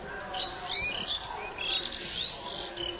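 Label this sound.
bird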